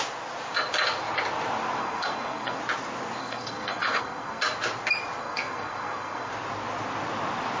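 Metal clicking of a key-operated wood-lathe chuck as its chuck key is turned to clamp a wooden disc blank in the jaws: a dozen or so sharp, irregular clicks and ticks over the first five seconds or so.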